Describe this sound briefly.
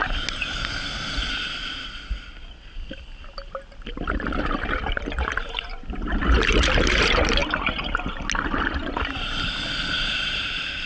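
Scuba diver breathing through a regulator underwater.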